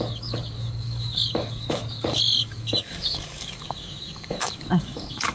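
Chickens calling with short, high-pitched peeps, two or three a second, through the first half. A few sharp knocks come near the end.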